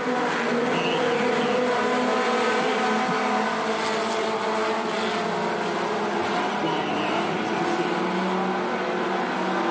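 A pack of dirt-track race cars running together at racing speed, several engines blending into one steady, layered note with no single car standing out.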